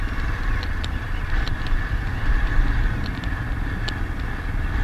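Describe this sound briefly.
Small motorcycle engine running steadily while riding a rough dirt trail, over a heavy low rumble. Short clicks and rattles are scattered throughout.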